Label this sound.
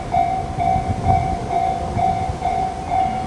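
level crossing bell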